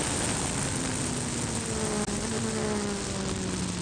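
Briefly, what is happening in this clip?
Open-wheel formula race car engine under hard throttle, heard onboard with heavy wind rush.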